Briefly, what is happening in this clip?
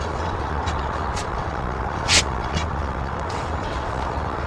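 A steel crowbar being worked point-first into wet soil.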